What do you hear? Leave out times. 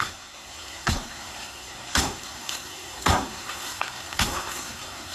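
Sharp chopping strokes of a blade hacking at wood.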